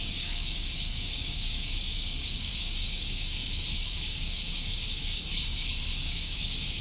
荷顯宮, Taoyuan Dist. - In the square of the temple
In the square of the temple, traffic sound, birds sound, Cicada cry